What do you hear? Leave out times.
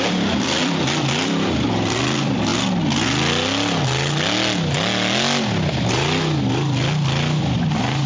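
Rock bouncer buggy's engine revving hard, its pitch rising and falling over and over as the driver works the throttle climbing a steep dirt hill, with sharp knocks and clatter mixed in.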